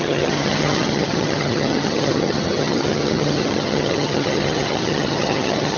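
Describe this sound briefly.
Stream water falling over a chain of small waterfalls into rock pools, a steady even noise.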